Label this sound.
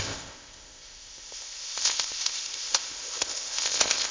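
explosion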